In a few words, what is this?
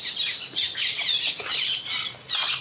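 monkey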